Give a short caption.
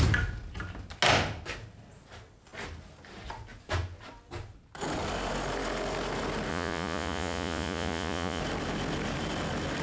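A cordless reciprocating saw cutting through wood in two long steady runs, with sharp knocks and heavy thuds of wood being struck and pried loose before, between and after them.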